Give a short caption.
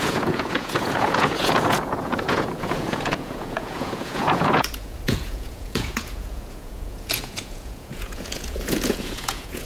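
A large black plastic sheet crinkling as it is handled and draped over a wooden frame.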